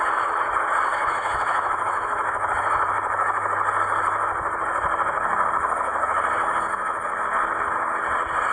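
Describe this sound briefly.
Bell 505 light helicopter hovering just above the pad: steady turbine whine and main-rotor noise at full running power.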